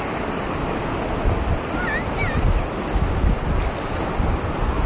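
Sea waves breaking and washing through shallow surf, with wind rumbling on the microphone from about one and a half seconds in.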